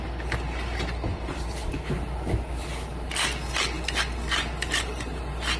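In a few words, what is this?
pepper mill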